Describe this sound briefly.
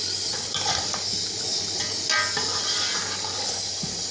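Steel ladle clinking against aluminium cooking pots as boiled mutton pieces are scooped out of their broth and dropped into a pot of tomato-onion masala: about a dozen sharp, irregular clinks over a steady high hiss.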